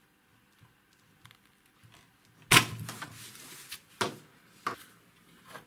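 Circuit board being pulled out of the metal card cage of an avionics display unit: a loud clack about two and a half seconds in, a brief rattle, then three lighter clicks as the board slides free.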